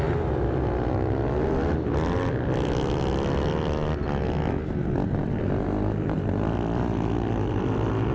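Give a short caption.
Pit bike engines running hard as a pack of riders pulls away on a dirt motocross track; the nearest bike's engine revs rise and fall repeatedly through acceleration and gear changes.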